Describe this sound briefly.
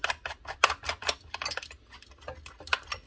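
Light, irregular clicks and taps of a screwdriver and fingers on the plastic housing and small parts of a Makita DSS611 circular saw being taken apart.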